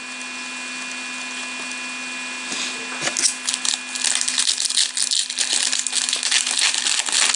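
A shiny foil trading-card pack wrapper being torn open and crinkled by hand, a dense, irregular crackle starting about three seconds in. Before that there is only a faint steady hum.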